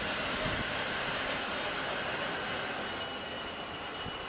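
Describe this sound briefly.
Passenger train coaches rolling slowly alongside the platform and braking to a stop.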